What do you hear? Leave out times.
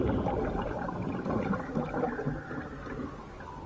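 Underwater bubbling and gurgling of scuba exhaust bubbles leaving a regulator.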